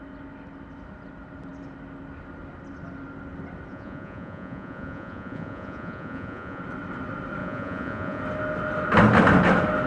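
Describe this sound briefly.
A freight train of hooded steel-coil wagons hauled by a Renfe class 253 electric locomotive. It approaches with a steady whine that grows slowly louder.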